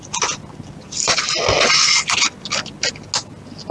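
Pliers and a thin cardboard strip being handled as a wire's end is pinched into the cardboard: a faint scraping and rustling from about a second in, with a few sharp clicks.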